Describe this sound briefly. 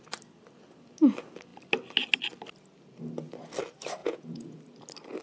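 Close-miked chewing of a creamy, sticky white clay paste with crunchy chalk pieces: irregular crunches and sharp wet mouth clicks.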